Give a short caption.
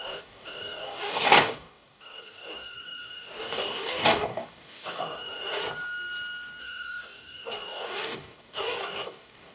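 Axial SCX10 II RC rock crawler creeping over stone: a high, steady whine from its electric drive comes and goes in stretches as it moves. Knocks and clunks of tyres and chassis on rock come throughout.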